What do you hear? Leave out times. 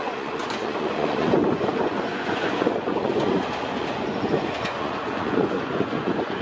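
A diesel-hauled passenger train's coaches running close by.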